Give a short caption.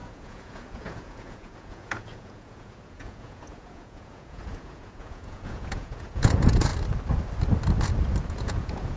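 Outdoor tennis doubles point: a low rumble of wind on the microphone.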